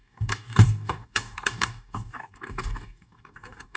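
Irregular plastic clicks and knocks from handling a plastic-cased bench multimeter as its carrying handle is moved and the meter is turned over, with the loudest knock about a second in.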